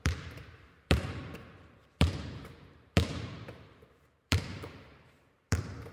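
A basketball bouncing slowly on a hard court, six separate bounces about a second apart, each with a long echo fading out. The bounces stop abruptly just before the end.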